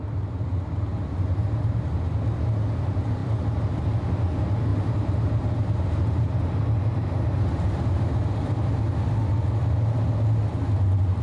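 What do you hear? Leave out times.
Pro Street two-wheel-drive pulling truck's engine at high revs, hauling a weight-transfer sled, its pitch wavering up and down as the front wheels lift.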